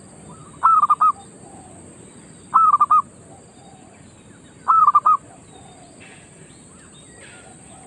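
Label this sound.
zebra dove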